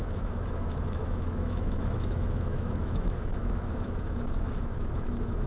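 Steady low rumble of tyre and engine noise heard inside a car's cabin while it drives at road speed.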